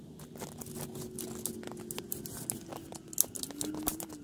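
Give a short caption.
Dry twigs and sticks being snapped and broken by hand for kindling: a quick, irregular run of sharp cracks and crackles. Under it is a faint low hum that wavers in pitch.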